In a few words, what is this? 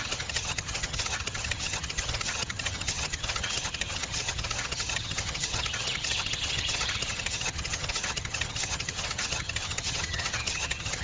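clicking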